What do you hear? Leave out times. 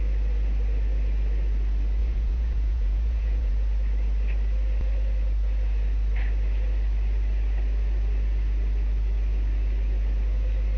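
Steady, loud drone with a deep hum under an even hiss, unchanging throughout, with a few faint clicks.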